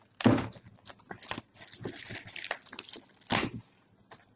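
Clear plastic shrink-wrap crinkling and tearing as it is pulled off a pack of game reference cards, with two sharp crackles, one about half a second in and one about three and a half seconds in.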